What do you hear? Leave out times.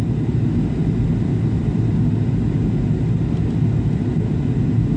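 Steady low rumble of an airliner cabin in flight: jet engine and airflow noise heard from a window seat over the wing.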